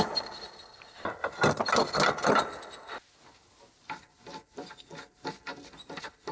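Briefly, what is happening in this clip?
Hand socket ratchet clicking in repeated bursts, with short pauses between them, as bolts are run down on a steel mounting bracket.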